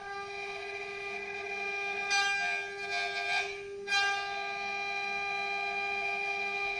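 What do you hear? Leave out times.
CNC router spindle running with a steady high-pitched whine while its small carving bit cuts into wood on a 4-axis rotary carving machine.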